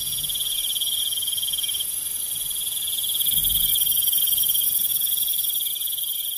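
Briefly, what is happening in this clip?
Crickets trilling steadily at a high pitch.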